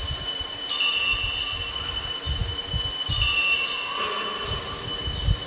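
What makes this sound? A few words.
altar bell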